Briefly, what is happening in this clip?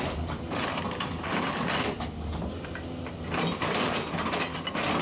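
Caterpillar 320D L tracked excavator's diesel engine running under load, with repeated sharp cracks and knocks as its bucket digs into and tears out tree roots and stumps.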